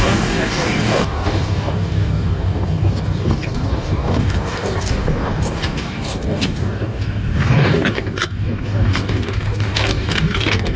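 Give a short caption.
Boat engine idling, a steady low hum under wind and water noise.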